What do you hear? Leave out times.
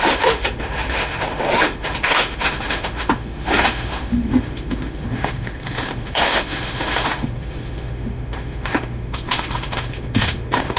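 Hands crinkling and rustling foil-wrapped trading-card packs and handling card boxes, in short irregular bursts.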